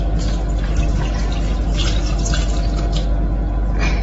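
Beaten egg mixture poured quickly from a bowl into dry cake mix in a mixing bowl: a faint liquid pour with a few soft drips.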